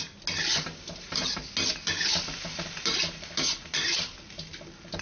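A metal wok spatula scraping and tossing chicken and broccoli around a wok, in quick, uneven strokes about twice a second, with the food sizzling in the hot oil.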